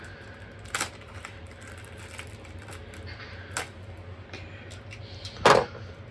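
A knife slitting and peeling plastic shrink-wrap off a Blu-ray case: scattered small crinkles and clicks, with one louder knock near the end.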